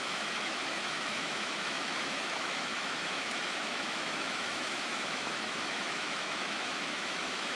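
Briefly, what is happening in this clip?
Mountain waterfall pouring down a rock face: a constant, even rush of falling water.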